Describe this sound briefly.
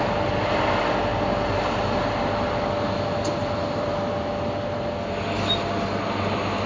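A cup-noodle vending machine's nozzle pours hot water through a hole in the lid of a Cup Noodle, making a steady pouring noise over the machine's running hum.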